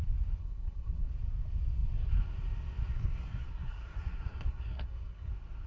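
Wind buffeting an action camera's microphone in flight under a tandem paraglider: a heavy, uneven low rumble with a lighter airy hiss, and two faint clicks about four and a half seconds in.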